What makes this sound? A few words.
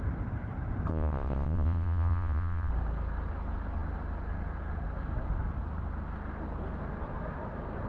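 car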